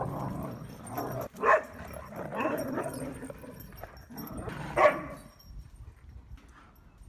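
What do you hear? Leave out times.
Two sighthounds play-fighting and barking at each other.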